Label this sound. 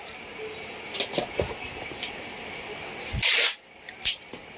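packing tape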